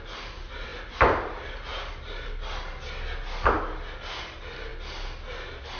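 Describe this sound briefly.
Dumbbell snatches.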